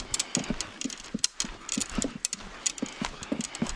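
Footsteps crunching and rustling through leaf litter, twigs and brush on a forest floor, an irregular patter of snaps and crackles from someone walking with gear.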